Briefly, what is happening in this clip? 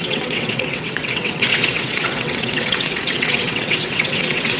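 Pieces of blacknose shark frying in a hot oil and butter mix in a skillet.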